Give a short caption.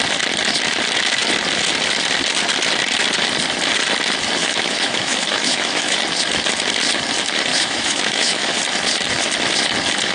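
Steady crackling rustle of wind and road vibration picked up by a Cycliq rear-facing camera on a moving road bike.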